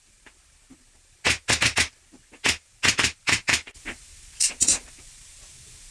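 Shears snipping black lining fabric, with the fabric being handled: a quick run of short, crisp snips and crackles starting about one and a half seconds in and lasting about three and a half seconds, the sharpest near the end of the run.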